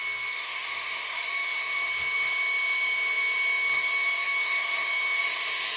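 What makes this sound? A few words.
stand mixer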